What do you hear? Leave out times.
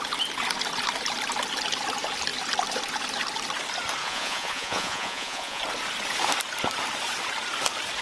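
Birds calling over a steady rush like trickling water.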